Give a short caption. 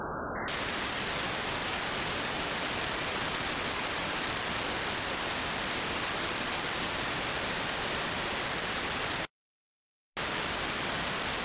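Steady static hiss from an RTL-SDR receiver's FM-demodulated audio, tuned on the FM broadcast band, with no station sound coming through.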